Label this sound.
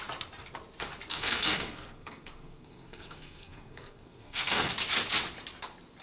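handloom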